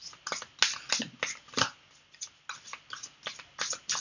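Tarot cards being handled and shuffled by hand: a run of short, irregular clicks, a few a second.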